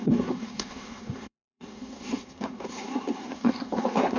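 Plastic shrink-wrap crinkling and tearing as it is slit with a knife and pulled off a boxed chocolate advent calendar, in scattered rustles and clicks. A single sharp knock sounds under half a second in.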